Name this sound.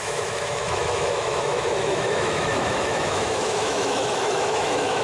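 passenger train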